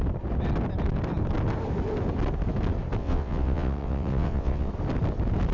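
Loud wind rushing over the microphone from a moving train, with a low rumble underneath.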